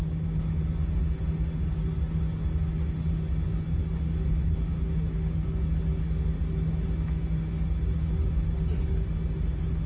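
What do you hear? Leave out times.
Steady cabin noise of a jet airliner taxiing: the engines' even drone over a low rumble.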